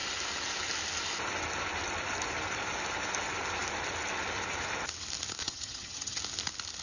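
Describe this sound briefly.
Chicken pieces frying in hot oil in a pan: a steady sizzle, with sharper crackles in the later part.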